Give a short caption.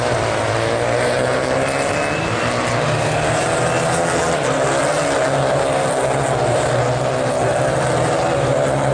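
Renault Clio rallycross cars racing on track, their engines revving, the pitch stepping up and down through gear changes as the cars go through the corners.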